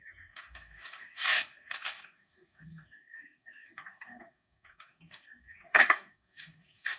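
Scattered clicks and knocks of the opened TV's metal backlight panel and LED strips being handled, the loudest about five and a half seconds in and another sharp one about a second in.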